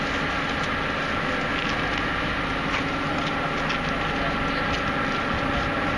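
Steady railway-platform noise: the even hum of a standing electric train, with a few light clicks.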